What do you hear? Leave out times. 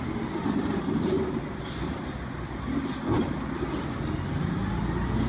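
Distant garbage truck's diesel engine running steadily.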